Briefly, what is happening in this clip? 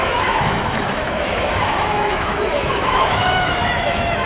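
Gym game sound during live basketball play: a basketball dribbled on the hardwood under the steady murmur of crowd voices.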